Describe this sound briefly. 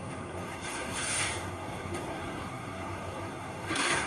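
Parts of an Advance TDS-18 stand fan being handled and fitted together: a few light clicks and a soft swish.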